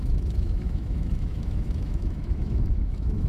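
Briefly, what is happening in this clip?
Wind buffeting the microphone in a low, fluctuating rumble.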